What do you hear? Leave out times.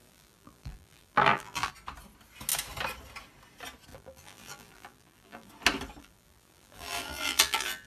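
A floppy drive on its metal bracket is unscrewed and worked out of a Macintosh Plus's sheet-metal chassis.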